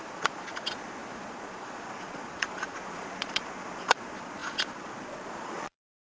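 Steady outdoor background hiss with about a dozen sharp, irregular ticks scattered through it; it cuts off abruptly near the end.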